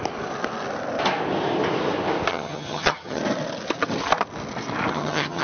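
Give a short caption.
Skateboard wheels rolling on rough asphalt, with repeated sharp clacks of the board popping and landing as tricks are done.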